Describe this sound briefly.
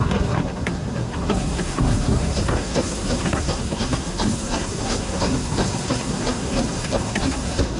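Small 15-inch gauge steam locomotive, built by the Exmoor Steam Railway, running with its train, heard from the carriage just behind it: a continuous run of sharp clicks from the wheels and running gear.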